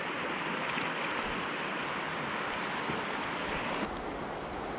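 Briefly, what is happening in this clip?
Shallow rocky river rushing over stones and a low ledge.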